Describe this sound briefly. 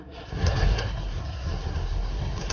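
Keys and switches clicking and rattling in a truck cab.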